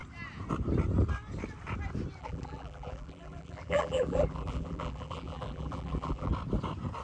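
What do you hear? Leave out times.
Dogs yipping and whining, with occasional barks, in short, pitch-bending calls.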